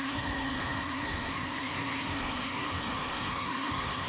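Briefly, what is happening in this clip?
Handheld hair dryer running steadily: a rush of air over a constant motor hum, used to heat a decal so it presses down flat.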